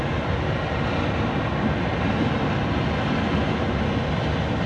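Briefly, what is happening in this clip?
Steady, loud machinery rumble of a sand-unloading ship's conveyor boom running and pouring sand onto the pile.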